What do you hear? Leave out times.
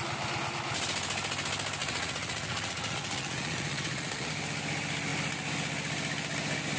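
Single-cylinder stationary diesel engine idling with a regular chugging beat.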